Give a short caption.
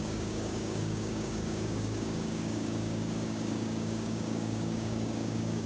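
Tow boat's engine running steadily at speed, a level drone over the rush of water and wind.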